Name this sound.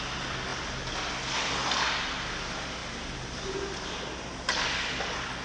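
game ambience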